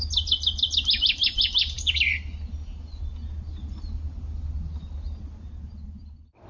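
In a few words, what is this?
black kite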